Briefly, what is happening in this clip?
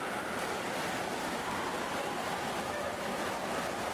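Steady, echoing din of an indoor swimming pool during a race: swimmers splashing and kicking, mixed with the voices of spectators along the deck.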